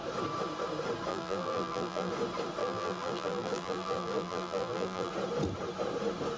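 Twin-turbo Maserati engine being cranked over by its starter on a jump pack for about seven seconds without firing, a steady rhythmic churn that cuts off suddenly near the end. It does not catch because its fuel rail is disconnected.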